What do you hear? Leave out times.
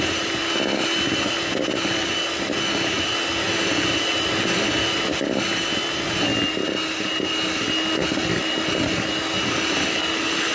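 Electric hand mixer running at a steady speed with a constant whine, its twin wire beaters whipping cream in a stainless steel bowl, with repeated knocks of the beaters against the bowl.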